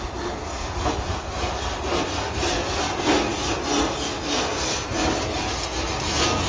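A grill brush scrubbing the grates of a stainless gas grill in rapid back-and-forth strokes, a steady scratchy scraping.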